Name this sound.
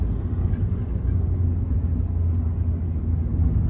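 van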